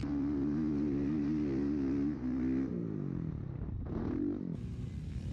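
Dirt bike engines running and revving, the pitch wavering up and down, then falling away; a short rev rises and falls about three and a half seconds in.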